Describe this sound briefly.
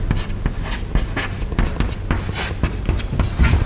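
Chalk writing on a chalkboard: a faint, irregular run of short taps and scratches as letters and symbols are written.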